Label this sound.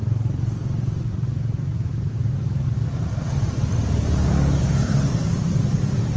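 vehicle engine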